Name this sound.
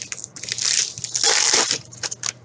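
card pack wrapper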